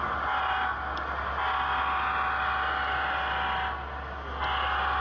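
Train horn sounding three blasts, short, long and medium, each a steady chord of several notes.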